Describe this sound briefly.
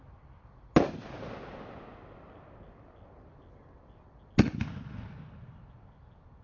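Aerial firework shells from a three-inch rack bursting in the sky.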